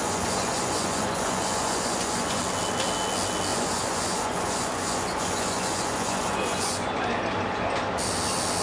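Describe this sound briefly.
Steady loud rushing noise.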